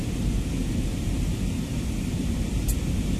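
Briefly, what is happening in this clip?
Steady cabin noise of a jet airliner in flight, heard from inside the passenger cabin: a constant low rumble of engines and airflow.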